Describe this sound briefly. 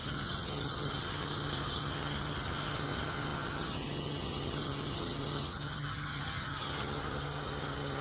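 Ingersoll Rand Model 125 pneumatic needle scaler running steadily, its needles hammering against spalled concrete to knock off the loose, frost-damaged surface. The sound is a loud, continuous buzzing rattle that holds an even level throughout.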